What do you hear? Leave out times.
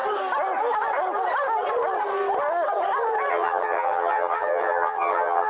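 A pack of coonhounds baying together at a treed bear: many dogs calling at once in overlapping bawls and barks that never let up.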